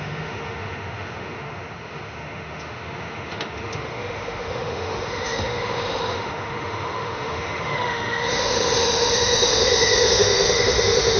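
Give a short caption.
Cat 623 elevating scrapers and a track dozer working close by: heavy diesel engines running under load, with a high metallic squeal over them.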